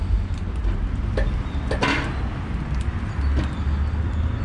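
A few light metal clinks and a short scrape as a steel charcoal basket of burning briquettes is lowered on a wire hook into the Pit Barrel Jr's drum, over a steady low rumble.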